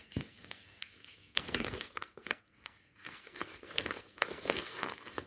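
Clear plastic packaging of a cross-stitch kit crinkling and rustling in irregular bursts as the kit's contents are pulled out and handled.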